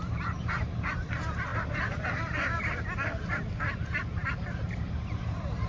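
A flock of penned domestic ducks quacking in a rapid run of calls, about three or four a second, that dies away near the end, over a steady low hum.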